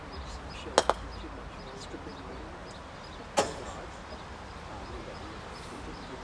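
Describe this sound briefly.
Croquet mallet striking a ball.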